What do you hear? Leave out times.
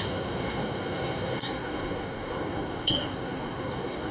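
A few separate clinks and taps of kitchenware.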